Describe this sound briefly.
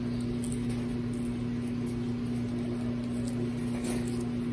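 A steady low mechanical hum at an even level, with faint scattered crisp clicks of baby Aldabra tortoises biting and crunching lettuce leaves.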